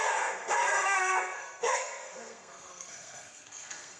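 A dog barking three times in the first two seconds: two drawn-out barks, then a short sharp one.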